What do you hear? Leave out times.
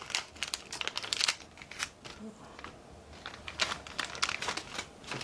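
Thin clear plastic bag crinkling as hands handle and open it, in irregular bursts of crackle with short pauses between.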